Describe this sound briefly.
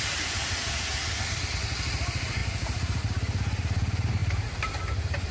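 Vegetables sizzling in a hot frying pan while a metal spatula stirs and scrapes them.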